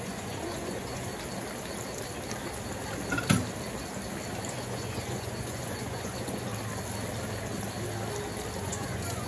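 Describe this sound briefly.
Pork chops and onions simmering in sauce in a metal pan on the stove, a steady low bubbling.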